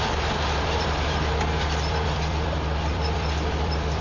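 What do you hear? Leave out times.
Oliver Super 77 tractor's six-cylinder engine running steadily while pulling an International Harvester 56 corn planter.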